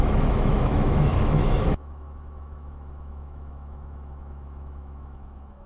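Loud, dense vehicle and road noise that cuts off abruptly about one and a half seconds in. It is replaced by a quieter, duller steady vehicle drone: a low engine hum with road rumble, heard from inside a moving vehicle.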